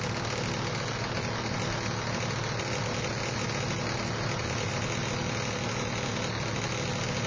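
A steady mechanical hum with a hiss over it, cutting in suddenly at the start and then running evenly without change.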